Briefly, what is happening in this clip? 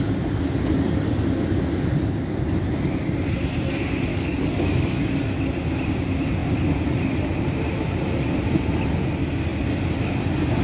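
Northbound CSX double-stack intermodal freight train rolling past at close range: a steady, loud rumble and clatter of well cars loaded with containers.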